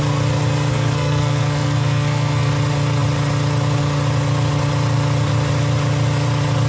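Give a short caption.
Ferrari F2004's V10 Formula One engine held at one steady, unchanging note, as on the pit-lane speed limiter.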